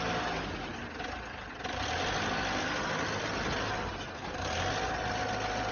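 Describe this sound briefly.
Self-loading concrete mixer truck's engine running close by, its speed stepping up and dropping back several times.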